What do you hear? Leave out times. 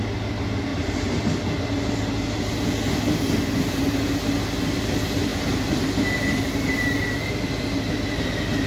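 Regional passenger train's coaches rolling past at close range with a steady low rumble.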